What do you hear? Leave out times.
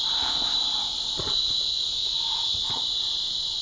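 A steady, shrill chorus of insects, a high continuous buzz.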